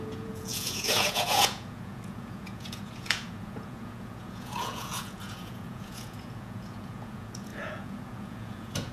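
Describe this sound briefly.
A spoon scraping inside a plastic jar of almond butter.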